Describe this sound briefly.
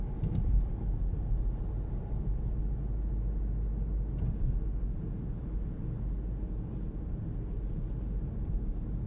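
Road noise heard inside a moving car.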